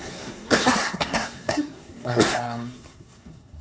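A man coughing a few times and clearing his throat, in short separate bursts.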